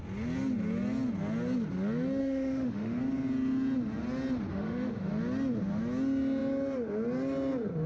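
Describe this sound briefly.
Polaris Khaos snowmobile's two-stroke engine, fitted with a GGB aftermarket exhaust, revving up and down over and over as the throttle is worked in deep powder.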